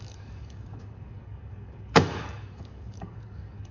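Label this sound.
plastic splash guard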